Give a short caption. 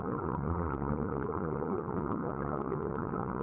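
Steady muffled underwater rushing and bubbling from the air streaming out of helmet-diving helmets.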